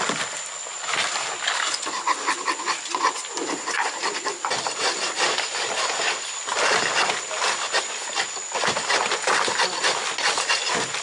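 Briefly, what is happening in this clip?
Small bamboo-handled hand hoes scraping, scratching and chopping at loose dry earth, an irregular run of scrapes and small knocks.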